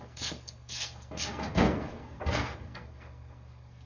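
Steel two-door storage cabinet being unlatched and its doors swung open: a series of sharp clicks and metallic knocks from the latch, handles and sheet-metal doors, dying away in the last second.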